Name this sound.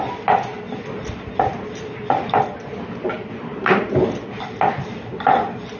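rolling pin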